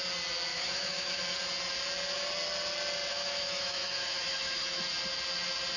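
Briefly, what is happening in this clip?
Small quadcopter drone's electric motors and propellers buzzing steadily as it flies low nearby, the pitch wavering slightly as it manoeuvres.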